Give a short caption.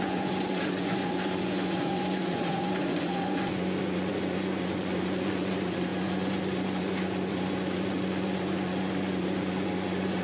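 Combine harvester running while harvesting: a steady engine and machinery drone with whining tones.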